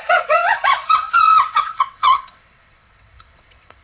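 A woman's high-pitched giggling laughter in quick peals that rise and fall, stopping about two and a half seconds in.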